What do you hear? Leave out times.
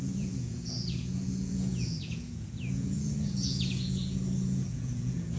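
Birds calling overhead: scattered short, high chirps, many sliding downward in pitch.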